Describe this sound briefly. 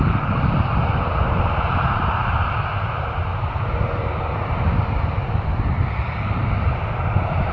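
Boeing 737-800's twin CFM56-7B turbofan engines at taxi power: a steady rumble and hiss with a droning whine.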